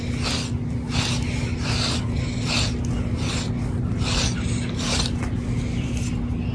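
Grooming comb raking through a border collie–blue heeler mix's thick undercoat. Each pull is a short rasping scrape, repeated a little more than once a second.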